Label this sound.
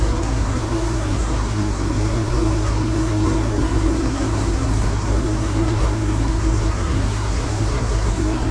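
farm machinery engine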